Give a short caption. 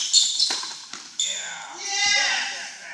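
Doubles tennis rally on an indoor hard court: sharp racket-on-ball hits and sneakers squeaking on the court surface.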